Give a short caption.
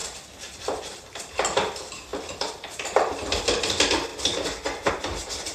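Clicks, knocks and rubbing as the panels and parts of a wall-mounted air-conditioner indoor unit are handled during cleaning, under its plastic cover.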